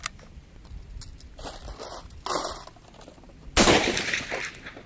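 US M1 carbine firing a .30 Carbine round: one sharp shot about three and a half seconds in, ringing out for about a second. A shorter loud burst comes about a second and a half before it, with a few small clicks early on.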